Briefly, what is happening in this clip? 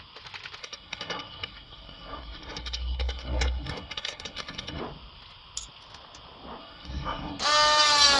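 Scattered light clicks and taps as a plastic grille with honeycomb mesh is handled.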